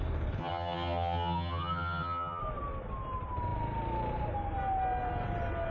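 An emergency-vehicle siren close by sweeps up in pitch for about a second, then falls slowly and steadily over the next several seconds. A horn sounds briefly about half a second in, and motorcycle engine and street-traffic rumble run underneath.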